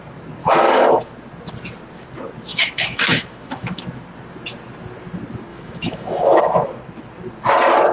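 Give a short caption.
Mechanical pencil drawing lines on drafting paper along a plastic triangle: a few short strokes.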